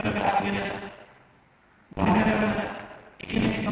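A man's voice speaking through a public-address system in a reverberant hall, in two phrases with a pause of about a second between them.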